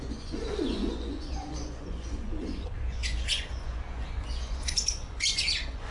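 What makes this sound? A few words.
lovebird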